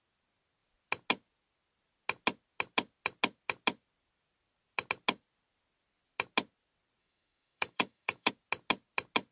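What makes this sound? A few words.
mouse click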